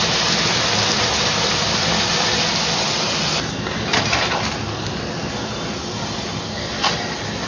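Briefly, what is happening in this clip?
Puris deep-frying in hot oil in a kadai.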